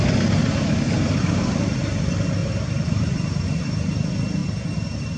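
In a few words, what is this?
engine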